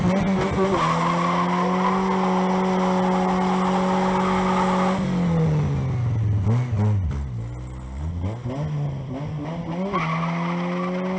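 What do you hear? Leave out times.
2000 Pontiac Sunfire's four-cylinder engine revved hard and held high and steady while its tyres spin in a smoky burnout.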